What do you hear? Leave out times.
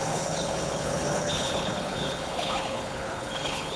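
City street ambience.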